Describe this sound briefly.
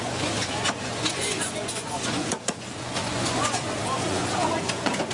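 A döner knife slicing and scraping meat off a vertical spit, with frequent short sharp clicks of the blade, over sizzling, background chatter and a steady low hum from the counter.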